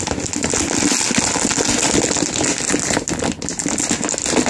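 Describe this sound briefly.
Clear plastic packaging crinkling and rustling without a break as hands unwrap it and pull it off.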